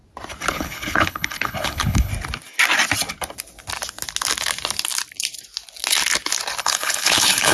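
Foil wrapper of a trading-card pack crinkling and tearing as it is handled and ripped open, in irregular crackly bursts.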